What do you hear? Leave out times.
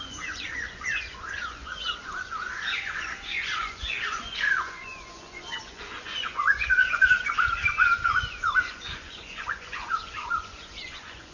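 Several birds chirping and calling throughout, including quick runs of repeated notes.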